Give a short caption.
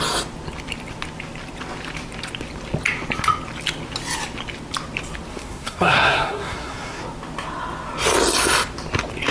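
Close-miked eating of spicy beef soup: chewing with many small wet clicks and smacks of the mouth.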